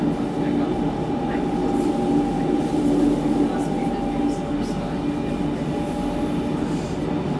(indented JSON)
{
  "title": "berlin, inside suburban train",
  "date": "2009-04-29 20:20:00",
  "description": "recorded nov 14th, 2008.",
  "latitude": "52.44",
  "longitude": "13.23",
  "altitude": "44",
  "timezone": "GMT+1"
}